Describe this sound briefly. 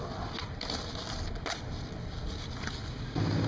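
Skateboard rolling on concrete.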